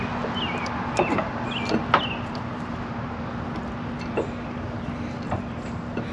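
Birds chirping now and then over a steady low hum, with a few light clicks of metal being handled.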